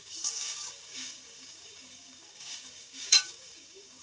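Metal spatula scraping and stirring thick, sticky jujube pickle in a metal kadai, then one sharp metal-on-metal clink with a short ring about three seconds in as the spatula knocks against the wok.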